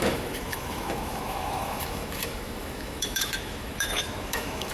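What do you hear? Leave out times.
A long metal spoon clinking and scraping against a small ceramic bowl and a steel stockpot while a sauce is scraped into the pot and stirred.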